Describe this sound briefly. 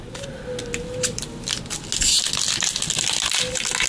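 Magic: The Gathering booster pack's foil wrapper being torn open and crinkled: a few light clicks.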